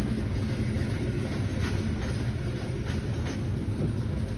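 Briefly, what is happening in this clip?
Stainless-steel passenger coaches rolling past with a steady rumble, their wheels clicking again and again over the rail joints.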